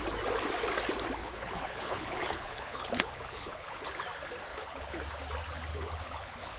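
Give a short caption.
A small stream trickling gently.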